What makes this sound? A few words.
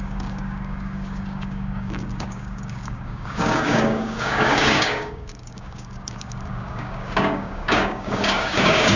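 footsteps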